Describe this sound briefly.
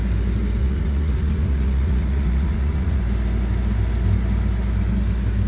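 Steady low machine hum, unchanging throughout.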